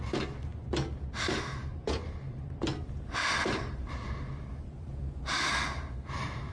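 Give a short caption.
A person breathing.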